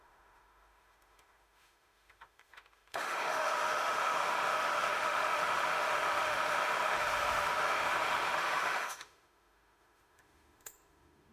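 Drill bit cutting into the rim of a metal wheel blank held in a vise: a loud, steady, whining cut that starts suddenly about two and a half seconds in and stops about six seconds later. A few light clicks come before it as the part is set against the stops, and there is a single sharp metallic tick near the end.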